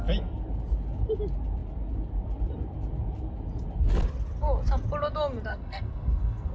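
Steady low road and engine rumble inside the cab of a moving truck-based camper van, with a sharp thump about three and a half seconds in and brief bits of voice after it.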